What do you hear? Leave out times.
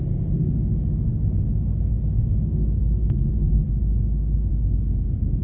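Ford Mustang GT's V8 engine and tyres heard from inside the car while driving.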